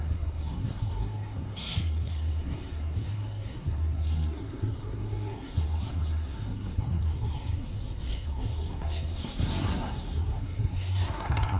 Taganga, casa de Carburo 10am
pájaros y pikos en un lunes muy tranquilo, desde la puerta del hogar
Magdalena, Colombia